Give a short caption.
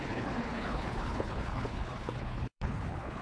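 Street traffic noise: cars and vans running along a city road, a steady rumble.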